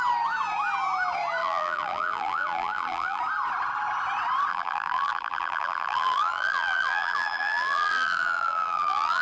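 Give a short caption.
Several police sirens on sheriff's patrol cars sounding at once, overlapping one another. Slow rising-and-falling wails alternate with stretches of fast yelping warble.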